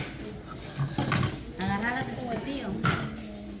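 Kitchen knife cutting carrots on a plastic cutting board: a few sharp knocks of the blade on the board, with voices in the background.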